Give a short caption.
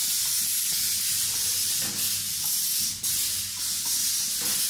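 Steady loud hiss over a low hum.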